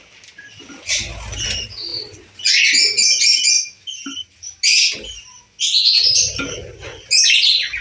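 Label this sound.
parrots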